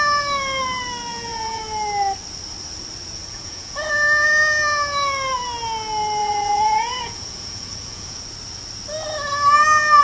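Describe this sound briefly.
Domestic cat caterwauling.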